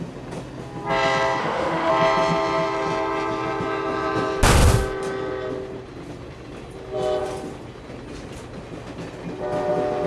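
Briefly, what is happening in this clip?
Train horn sounding in three long blasts over the steady rumble and clatter of a running train.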